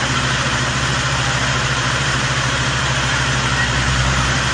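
Diesel engines of Mahindra 575 DI tractors idling with a steady, even low pulse, picking up slightly near the end.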